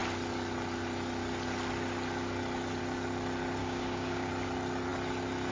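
Motorboat engine running steadily, its pitch and level unchanging.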